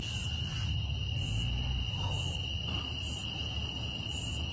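Night insects, crickets, trilling steadily in one unbroken high tone, with a fainter, higher chirp about once a second.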